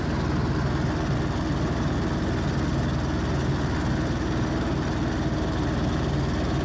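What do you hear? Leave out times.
Engine of a BJR Falcon 40 articulated compact tractor running steadily, heard close up from on board, while its rear rotovator tills the soil. The loud, even running holds without change throughout.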